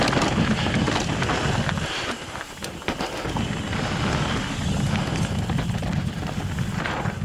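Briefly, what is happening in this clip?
Mountain bike riding down granite slabs: wind buffeting the microphone over the rumble and rattle of tyres and bike on rock. It comes in louder and quieter stretches.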